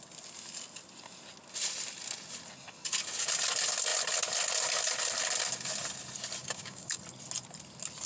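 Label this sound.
paper wrapper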